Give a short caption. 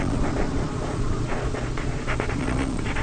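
Faber-Castell Polychromos colored pencil scratching on a coloring-book page in many short, quick shading strokes.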